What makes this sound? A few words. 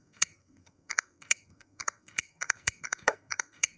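smartphone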